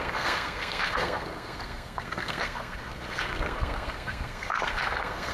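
Leafy undergrowth rustling and crackling irregularly as it is pushed aside and a rod is poked into it.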